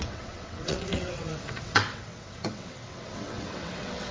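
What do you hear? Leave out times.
Scattered sharp knocks and clanks, a handful of separate strikes.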